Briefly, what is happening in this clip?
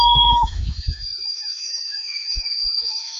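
Electric drill in a bench drill stand switched on.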